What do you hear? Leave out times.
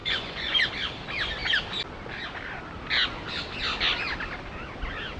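Birds chirping and calling in many short, quick notes that come in bunches with brief pauses between them.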